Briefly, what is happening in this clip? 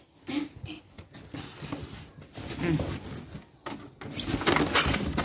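Handling noise from unpacking an embroidery machine: styrofoam packing and cardboard rubbing and scraping, with scattered sharp knocks.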